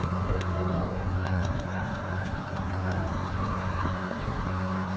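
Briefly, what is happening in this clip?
Renault 656 tractor engine running at a steady speed, heard from the tractor cab, with a low even hum.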